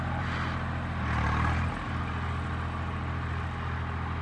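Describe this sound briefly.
Swaraj 744 tractor's three-cylinder diesel engine running steadily under load as it pulls a tillage implement across the field.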